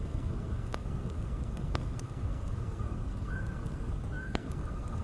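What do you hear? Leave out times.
Wood campfire crackling, with irregular sharp pops over a low rumble.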